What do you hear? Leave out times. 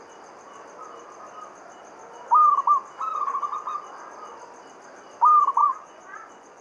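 Zebra dove (perkutut) cooing.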